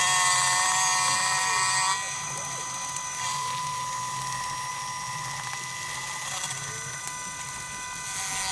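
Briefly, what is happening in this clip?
Sped-up sound of a milling machine taking a finishing cut in POM plastic: the spindle and cutting noise become a steady high buzzing drone over a low hum.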